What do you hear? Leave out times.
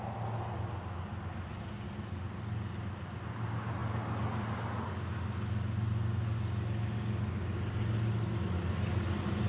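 Freight train led by Union Pacific and CSX diesel locomotives approaching, the engines' low steady drone growing louder as they draw near.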